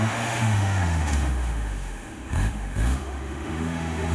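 Off-road 4x4 jeep's engine revving hard under load, its pitch rising and falling again and again, with a sharp drop and rise about two and a half seconds in.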